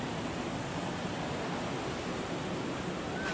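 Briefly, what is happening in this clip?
Steady rushing of the Gooseberry River's waterfall and rapids, an even unbroken wash of water noise.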